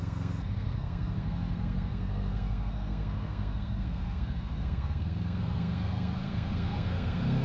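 Kawasaki KRX 1000 side-by-side's parallel-twin engine running as it drives a trail, its pitch rising and falling with the throttle, heard from inside the cab.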